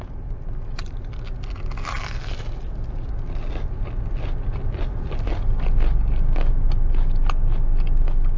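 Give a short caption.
Close-up crunching bites and chewing of a crispy, sugar-coated Korean cheese dog (fried battered mozzarella on a stick), with many sharp crackles, over a low steady hum.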